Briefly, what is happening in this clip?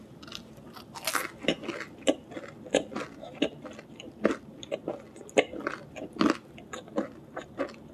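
Close-miked chewing of a mouthful of pizza: many short, irregular wet and crunchy mouth clicks.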